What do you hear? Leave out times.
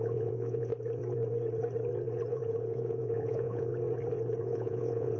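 Steady underwater hum of a swimming pool, with a constant low drone and water noise heard through a submerged microphone.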